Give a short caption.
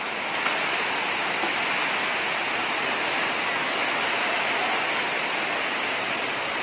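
Heavy thunderstorm rain pouring down as a steady, dense hiss that stays even throughout.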